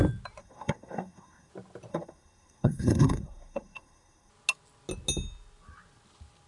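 Metal parts of a hand-crank meat grinder being taken apart and set down: the perforated grinding plate and the cross-shaped cutting blade knock and clink against the grinder and table. Two ringing metal clinks come about five seconds in.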